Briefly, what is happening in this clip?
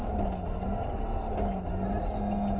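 In-cabin sound of a BMW 325 Group A rally car's straight-six engine driven hard on a stage, its revs climbing and dropping again and again through gear changes, over steady road rumble.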